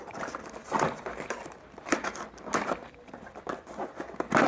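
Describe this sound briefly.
Brown paper wrapping on a small cardboard parcel being torn and crinkled open by hand.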